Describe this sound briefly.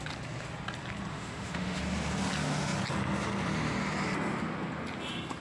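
A motor vehicle passing by.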